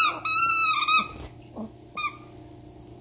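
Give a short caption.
A puppy chewing a blue rubber football-shaped squeaky toy, making it squeak in quick runs of short, high squeaks.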